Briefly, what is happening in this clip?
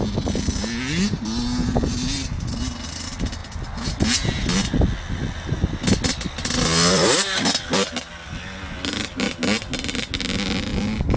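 Yamaha YZ85 two-stroke motocross bike riding, its engine revving up and falling back again and again.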